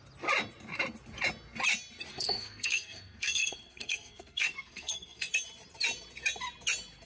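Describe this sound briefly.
A short whoosh.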